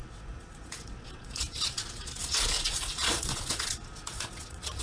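Foil wrappers of Panini Prizm football card packs crinkling and tearing as they are handled and ripped open by hand, in a string of short crackles, the loudest about two and a half seconds in.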